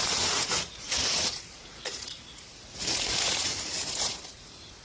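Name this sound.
packaging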